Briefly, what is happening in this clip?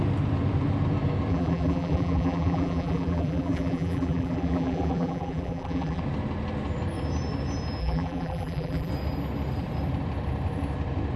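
A NABI 40-foot transit bus's Cummins ISL9 inline-six diesel engine running under way, heard from inside the passenger cabin.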